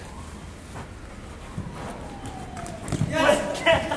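Men's voices calling out on an indoor futsal court, growing louder in the last second, over quieter court background. There is a single faint thud about two seconds in.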